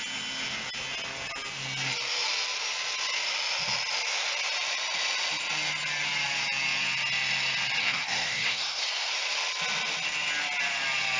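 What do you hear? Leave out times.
Angle grinder fitted with a metal-cutting disc slicing through a plastic jerrycan: a steady high hiss over the motor's whine, the low hum coming and going as the cut is worked.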